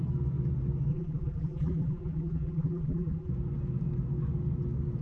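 Steady low rumble inside a jet airliner's cabin as it taxis to the gate after landing, with a steady hum tone over it.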